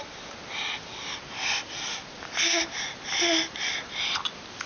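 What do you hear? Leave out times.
Baby babbling close up.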